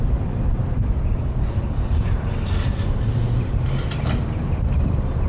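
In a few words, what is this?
vehicle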